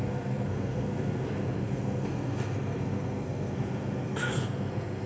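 Steady drone of a semi truck's engine and road noise heard inside the cab while driving, with one brief higher sound about four seconds in.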